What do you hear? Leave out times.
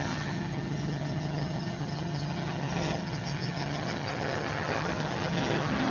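A motor vehicle passing close by on the road.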